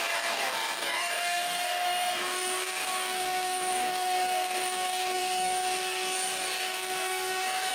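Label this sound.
router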